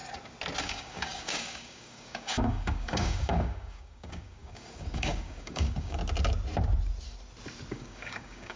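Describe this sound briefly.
A large zip tie being fed through a metal bracket and around a 4-inch PVC pipe in a pickup bed: scattered plastic clicks, knocks and thumps as the pipe and tie are handled.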